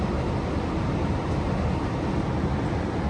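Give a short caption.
Steady cabin noise of a Boeing 787-8 in cruise: an even, low rush of airflow and engines that doesn't change.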